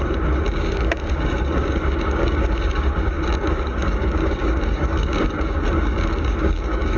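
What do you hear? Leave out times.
Wind buffeting the microphone of a handlebar-mounted camera on a racing tandem descending at speed: a steady, loud rush with no break.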